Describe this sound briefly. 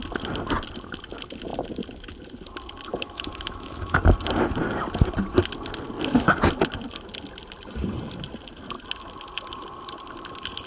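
Underwater sound from a camera in a waterproof housing while snorkelling: muffled rushing and bubbling water that swells and fades, with many irregular clicks and a few dull knocks against the housing.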